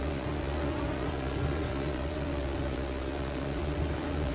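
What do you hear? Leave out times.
1995 Bard 5-ton wall-hung heat pump running steadily in heat mode: compressor and outdoor fan giving an even hum over a low rumble.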